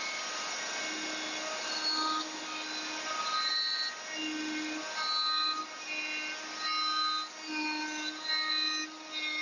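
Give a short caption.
A Bosch compact router, used as the spindle of a CNC machine, cutting through plywood, mixed with the steady rush of a shop vacuum hose held at the bit.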